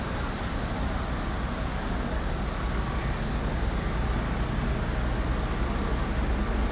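Diesel engines of heavy vehicles idling, a steady low rumble that grows slightly louder towards the end.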